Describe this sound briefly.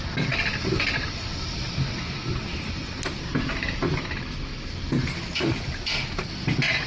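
Alpine coaster sled running along its metal rail track.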